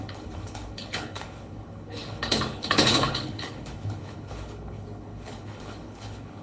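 Plastic crinkling and light clicks of an adult disposable diaper being handled and adjusted on a small dog, with a louder crinkling rustle near the middle.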